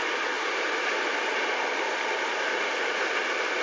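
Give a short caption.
White-water river rapids rushing steadily, an even hiss-like wash with little low rumble.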